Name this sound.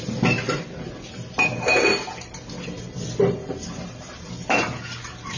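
dishes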